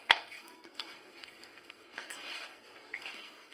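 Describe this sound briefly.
Hands kneading a crumbly dough of wheat flour, grated radish and fenugreek leaves in a steel bowl: soft rubbing and squishing, with a few sharp clicks on the bowl.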